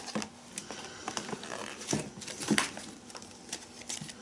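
Paper and packaging being handled: a folded instruction sheet rustling, then a battery box and small wrapped parts picked up, a string of short crinkles and light taps.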